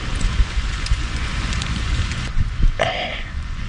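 Frozen rain falling with a steady hiss, wind rumbling on the microphone beneath it; the hiss eases about two and a half seconds in. About three seconds in there is a short throat-clearing sound.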